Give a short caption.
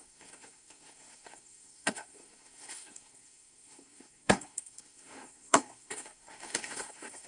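Hammer striking stone in a quarry: a dozen or so sharp, ringing knocks of metal on rock at uneven intervals, with short pauses between them.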